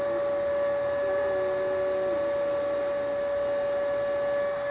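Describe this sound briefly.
Electric paint sprayer running steadily with a high motor whine and a hiss of air, spraying paint onto a motorcycle frame.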